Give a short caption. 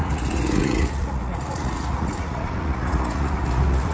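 Small moped engine running as a moped pulls away.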